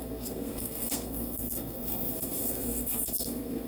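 A few faint, sharp clicks and taps of diamond-painting supplies being handled, once about a second in and a small cluster around three seconds in, over a steady low hum.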